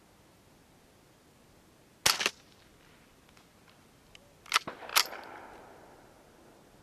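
Ruger 10/22 semi-automatic .22 LR rifle firing CCI Quiet 710 fps rounds: a few sharp but quiet cracks, with faint clicks between them. The low-velocity load does not eject reliably, so the action malfunctions from shot to shot.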